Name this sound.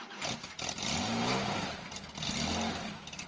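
car engine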